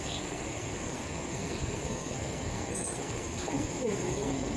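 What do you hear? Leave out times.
Steady high trill of crickets, with a few short, sharp bird chips scattered through it over a faint low rumble.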